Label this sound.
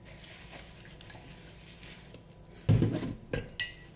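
dishwashing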